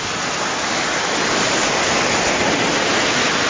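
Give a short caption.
Irregular mechanical clicks and clunks of a VHS cassette player starting playback.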